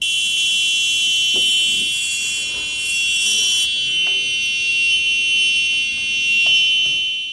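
Buzzer on a carbon monoxide alarm board sounding one continuous high-pitched alarm tone, signalling that the gas alarm has been triggered. It starts a moment in and fades out near the end.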